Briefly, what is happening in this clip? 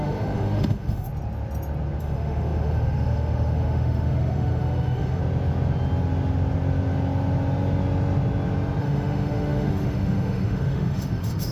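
2020 Suzuki Cultus's 1.0-litre three-cylinder engine, heard from inside the cabin, revving up hard under full-throttle acceleration, its pitch climbing with a break at each gear change.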